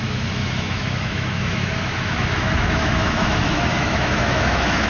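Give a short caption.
Airbus A330 jet engines at take-off power through the take-off roll and lift-off: a loud, steady rush of engine noise with a faint high whine.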